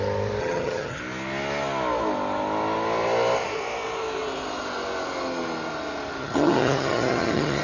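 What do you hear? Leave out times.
Car engines revving and accelerating away: a car's engine note rises and falls through gear changes as it drives off.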